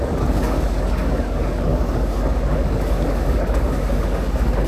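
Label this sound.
wind, boat engine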